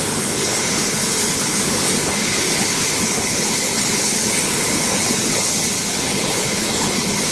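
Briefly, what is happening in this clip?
Light turbine helicopter running on the ground with its two-bladed main rotor turning: a steady engine and rotor rush with a thin high turbine whine held on top.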